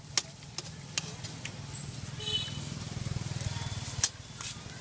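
A metal spoon clinking sharply against a metal pot while sauce and meatballs are scooped into a baguette: a few clinks in the first second or so and two more near the end. Under it runs a steady low engine rumble from street traffic.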